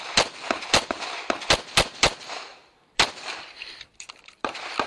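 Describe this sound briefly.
Semi-automatic service pistol firing rapid pairs of shots, close and loud from the shooter's own position. The shots come in quick strings broken by short pauses.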